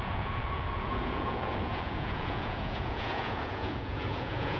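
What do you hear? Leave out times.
A Boeing 777-300ER's twin GE90 turbofans at take-off thrust, a loud steady rumble as the jet rolls, lifts off and climbs away.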